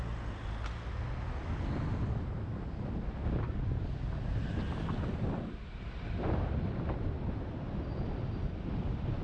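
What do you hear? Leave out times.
Wind rushing over a bicycle-mounted camera's microphone while riding, mixed with the steady running of surrounding car and van traffic.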